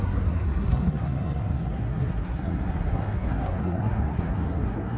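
Street traffic: a motor vehicle's engine running with a steady low rumble, easing off slightly toward the end.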